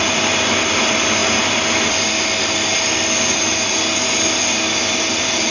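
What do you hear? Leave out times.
Steady whirring hum with a strong high hiss from a running Mazak Quick Turn Smart 200M CNC lathe, holding level throughout.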